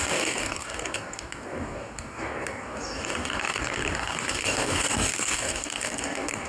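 Footsteps crunching through dry leaf litter and sticks on a bush floor, with a run of quick crackling steps in the middle and one sharper crack about four and a half seconds in.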